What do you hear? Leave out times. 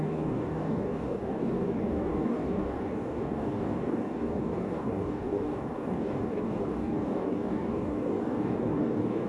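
Steady droning background noise with a faint hum, even in level throughout and without separate strokes or clicks.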